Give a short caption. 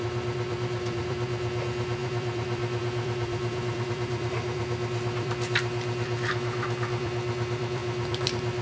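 Steady electrical machine hum, even throughout.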